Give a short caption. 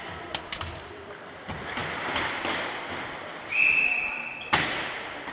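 Echoing sports-hall noise of a cycle-ball match: bicycles, ball knocks and voices.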